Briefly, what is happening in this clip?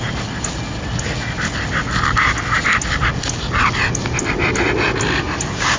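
Blue American Bully dog panting, a steady run of quick breaths with its tongue out.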